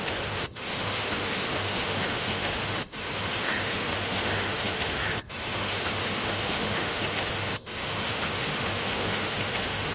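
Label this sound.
rain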